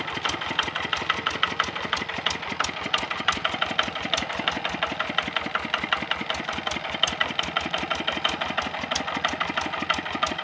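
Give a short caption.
A Quick Capung Metal two-wheel hand tractor's Kubota RD65 single-cylinder diesel engine runs steadily as the tractor is driven along. It makes a fast, even beat of firing strokes.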